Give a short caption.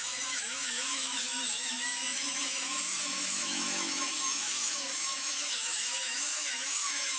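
Angle grinder fitted with a sanding disc, running as it sands wooden boards: a steady motor whine whose pitch wavers as the disc is pressed and moved over the wood.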